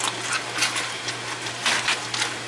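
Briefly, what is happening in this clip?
Heavy kitchen knife chopping and scraping on a plastic cutting board as red gurnard are cut up, a series of sharp knocks at irregular intervals.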